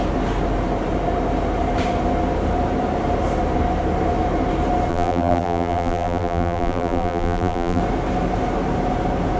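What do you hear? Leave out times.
Singapore MRT train running along the line, heard from inside the carriage: a steady rumble of wheels on the track with a steady whine held throughout.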